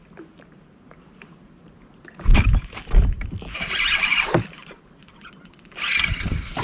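Two heavy knocks on a bass boat's deck about two and a half seconds in, followed by two stretches of splashing and rustling as a bass hooked on a drop shot rig is fought beside the boat.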